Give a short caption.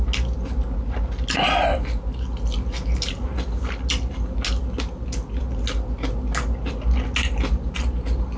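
Close-miked chewing of a mouthful of steamed dumplings, with many small wet clicks and smacks of the mouth.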